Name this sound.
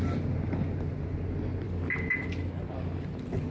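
suitcase wheels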